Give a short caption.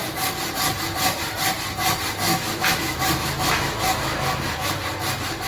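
Bahco AP06 handsaw cutting across a wooden beam in quick, even back-and-forth strokes, with a steady ringing tone under the rasp.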